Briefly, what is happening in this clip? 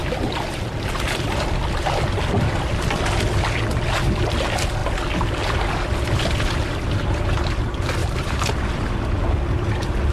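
Small fishing boat at sea: a steady low rumble with wind on the microphone and the wash of water, broken by a few scattered knocks.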